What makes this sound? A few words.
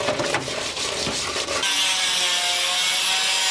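angle grinder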